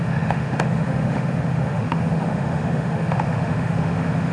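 Warbird radial piston engines idling on the ramp: a steady low drone, with a few faint clicks over it.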